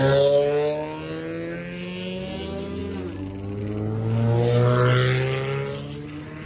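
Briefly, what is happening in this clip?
Car engines driving past and accelerating, their pitch rising and falling.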